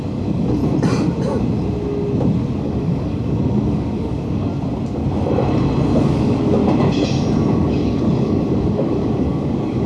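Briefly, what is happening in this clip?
Hanshin Railway electric train running at speed, heard from inside the passenger car: a steady rumble of wheels on rail.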